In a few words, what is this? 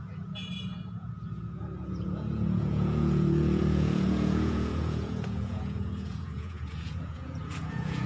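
vehicle engine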